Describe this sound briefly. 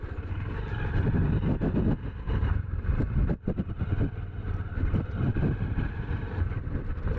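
Honda SP125 motorcycle being ridden, its single-cylinder engine running under a steady rumble, with many irregular knocks and thumps from the ride.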